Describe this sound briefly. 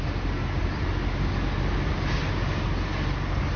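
Heavy diesel engines rumbling steadily at a constant low pitch, with no change in speed.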